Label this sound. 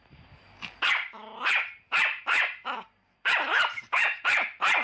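dog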